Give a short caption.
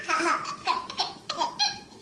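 Baby laughing hard in three long runs of belly laughs and giggles, set off by a basset hound licking at her face.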